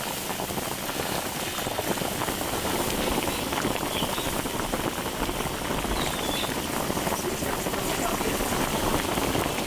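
Carp and pork stewing in an iron wok, the liquid bubbling and crackling steadily and growing a little louder.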